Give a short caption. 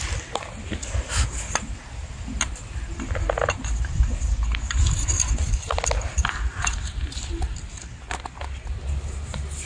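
Scattered light clicks and knocks of short bamboo fishing rods and plastic floats being picked up and handled, over a steady low rumble.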